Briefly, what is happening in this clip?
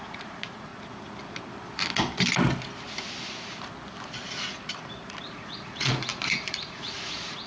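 A red plastic tool pressed and levered along the cut around a wooden gear to punch it out of its sheet, giving sharp clicks and cracks of the wood.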